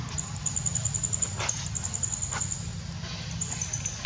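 A high-pitched, rapidly pulsing animal call that starts about half a second in and stops near three seconds, with a few sharp clicks.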